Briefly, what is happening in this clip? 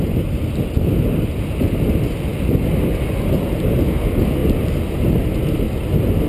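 Riding noise from a bicycle on a paved trail: wind rushing over the microphone with a low rumble from the tyres.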